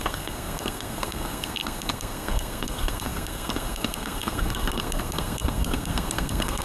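Mountain bike rolling along a rough dirt single track: irregular clicks and rattles from the bike over bumps, several a second, with bursts of low rumble from the bumps and wind on the microphone.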